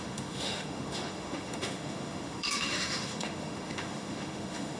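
Metal spoon clinking sharply against a ceramic bowl about two and a half seconds in, with a smaller tick just after and faint small clicks around it.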